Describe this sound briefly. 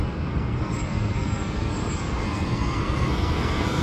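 City bus engines running in street traffic.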